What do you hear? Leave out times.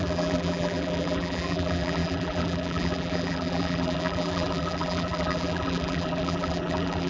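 Helicopter cabin noise in flight: the engine and rotors run steadily, with a constant high-pitched whine over a dense rumble. It is heard from inside the cabin.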